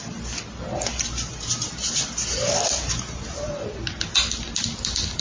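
Hot glue gun trigger clicking, sharp clicks that come in a quick run near the end, as glue is pressed out along the edge of an EVA foam piece. Under it there is light handling noise from the foam held in the hand.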